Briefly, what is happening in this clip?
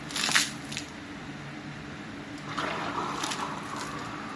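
OKURA SL-25 stainless submersible pump running in a small basin of water.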